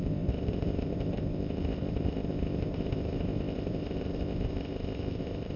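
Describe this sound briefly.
Kite buggy rolling fast across firm beach sand on balloon tyres, a steady low rush of wind and rolling noise on the buggy-mounted camera's microphone.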